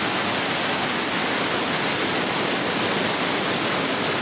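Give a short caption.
A waterfall rushing steadily: an even, unbroken hiss of falling water.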